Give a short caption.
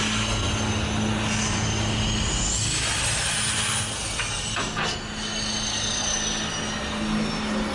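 Downtown street traffic.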